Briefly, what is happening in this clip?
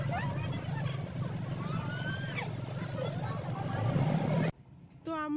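Bus cabin noise.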